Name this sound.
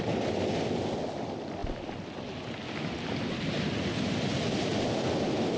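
wind and water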